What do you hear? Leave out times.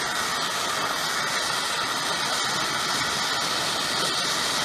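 Handheld gas torch flame hissing steadily while it heats a copper tubing coil for brazing.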